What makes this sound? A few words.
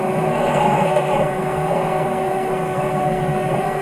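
metal lathe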